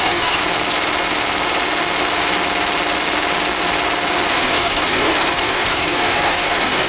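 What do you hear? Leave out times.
8mm film projector running: a steady, loud mechanical whir with a constant hum, the film transport and motor going without a break.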